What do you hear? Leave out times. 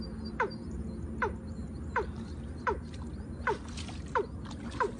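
Watercock (cúm núm) calling.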